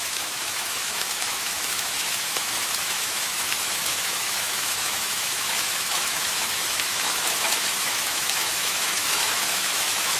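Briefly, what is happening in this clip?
Soft, steady rain falling on wet street pavement, a dense hiss of many small drops.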